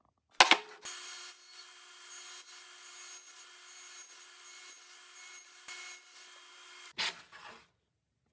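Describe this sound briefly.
Workshop tool sounds: first a run of sharp knocks and clicks of wood and clamp hardware being handled, with a few short stretches of hiss.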